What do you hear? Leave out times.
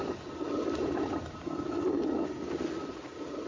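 Stone hand mill grinding wheat.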